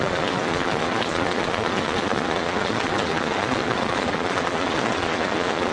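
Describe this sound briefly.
Steady hiss of falling rain.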